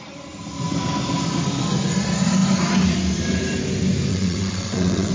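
A steady low mechanical rumble that swells up about half a second in and holds, with a faint steady tone above it.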